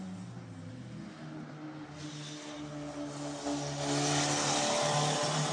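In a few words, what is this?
race car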